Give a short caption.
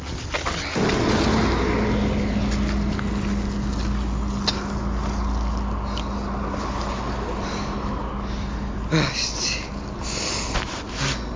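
Wind buffeting the microphone of a camera worn by someone riding a dirt-jump bike over icy, slushy pavement, with a low rumble of rolling tyres.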